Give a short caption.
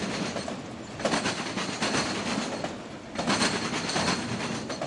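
Freight train autorack cars rolling over a double diamond rail crossing.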